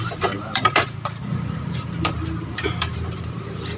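Metal tool clicking against a motorcycle engine's cam chain tensioner as it is being unbolted: three sharp clicks close together about a second in, then a few lighter single ticks.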